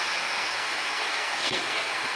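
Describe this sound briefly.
Air hissing into a vacuum chamber through an opened brass ball valve as the chamber is vented back to atmospheric pressure.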